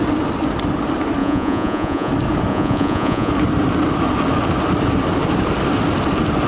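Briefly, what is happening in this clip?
Wind rushing over the camera microphone and a Carraro Big 827 mountain bike's tyres humming steadily on a concrete road during a fast downhill run, with small rattles and ticks from bumps in the surface.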